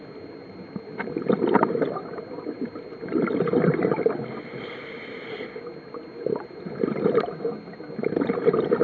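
A scuba diver breathing through a regulator, heard underwater: bursts of exhaled bubbles gurgling every two to three seconds, with a short hiss of inhalation between some of them.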